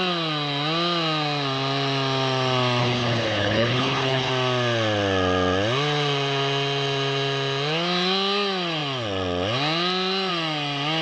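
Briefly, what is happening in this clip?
Stihl MS 362 two-stroke chainsaw cutting through a pine trunk at full throttle, its pitch dipping and recovering as the chain bogs in the wood.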